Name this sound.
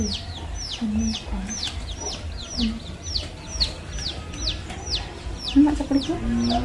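chicken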